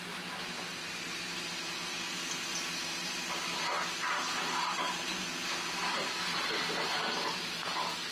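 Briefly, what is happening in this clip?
Tortilla chips frying in hot grease: a steady sizzle.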